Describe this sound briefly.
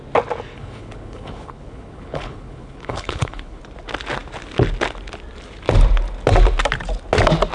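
Hatchet chopping dry dead branches off a fallen conifer.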